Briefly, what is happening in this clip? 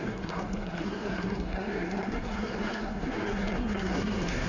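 2020 Specialized Fuse 27.5+ mountain bike ridden along a sandy dirt trail: steady tyre and drivetrain noise with scattered sharp clicks and rattles.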